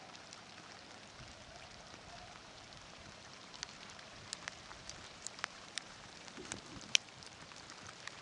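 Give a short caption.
Rain shower falling on open water.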